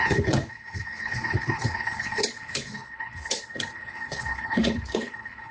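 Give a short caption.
Thermomix running on simmer: its motor gives a steady whine that holds one pitch, with scattered light clicks and a few soft thumps.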